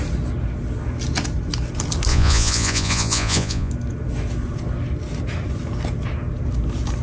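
Trading cards and foil pack wrappers being handled on a table: scattered light clicks and taps, with a short crinkling rustle of wrapper about two and a half seconds in.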